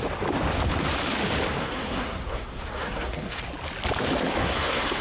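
Water splashing as a hooked tarpon thrashes at the surface beside the boat, with the loudest splash about four seconds in.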